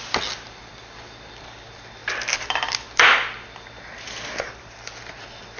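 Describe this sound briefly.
Kitchen knife cutting raw sweet potato into thin strips: short crunching cuts ending in sharp knocks.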